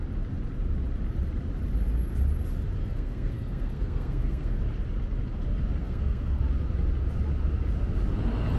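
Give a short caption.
Street ambience dominated by a steady low rumble of road traffic along a busy city street.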